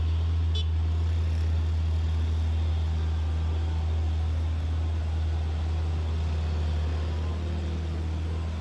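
Steady low drone of vehicle engines running as traffic climbs a steep hairpin road, with a brief click near the end.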